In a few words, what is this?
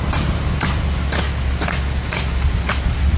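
clicks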